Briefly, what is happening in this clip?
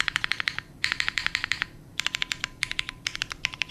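Typing on a foamless mechanical keyboard with Cherry MX Black linear switches (lubed Sprit springs, Deskey films) and GMK Hanok keycaps.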